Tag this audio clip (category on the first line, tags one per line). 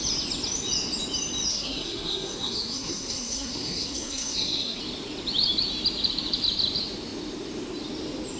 Soundscapes > Nature
sound-installation
field-recording